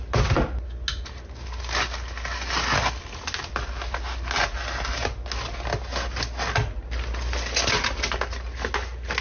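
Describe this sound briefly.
Mailers and plastic bags of LEGO bricks being opened and handled: paper and plastic crinkling and tearing, with loose plastic bricks clicking and rattling against each other. A steady low hum runs underneath.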